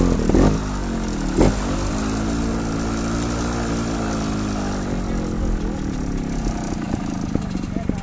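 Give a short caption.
Trials motorcycle engine running, mostly idling.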